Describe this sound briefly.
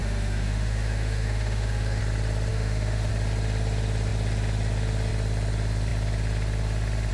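Volvo Penta inboard marine diesel engine running close up in its open engine box. It runs steadily.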